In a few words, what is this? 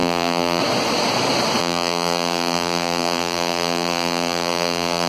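waterfall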